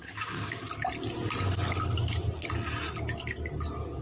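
A hand squeezing and working soaked fermented rice (rice MOL starter) in liquid in a plastic dipper: wet squelching and dripping, with small irregular clicks and splashes.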